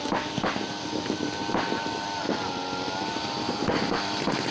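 Paintball markers firing during a game: scattered single shots, then a rapid string of shots from about four and a half seconds in, over a steady hum.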